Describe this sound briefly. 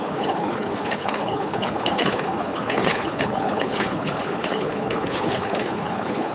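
Route bus cruising, heard from inside the cabin.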